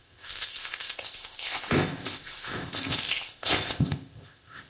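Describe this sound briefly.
Slime being squeezed, stretched and poked by hand: irregular sharp crackles, pops and squelches.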